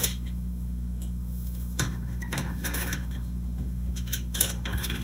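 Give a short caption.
An Amazon parrot's claws and beak clicking and tapping on a metal air-vent grille as it climbs and clings to it, over a steady low hum.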